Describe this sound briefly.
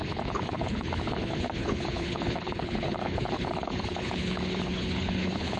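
A car driving on a wet road in heavy rain, heard from inside the cabin: a steady rush of tyres and rain.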